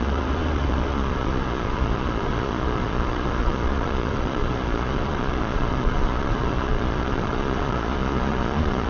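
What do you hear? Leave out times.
Car cabin road noise: a steady low engine and tyre rumble as the car pulls away from a near stop and speeds up to about 30 mph.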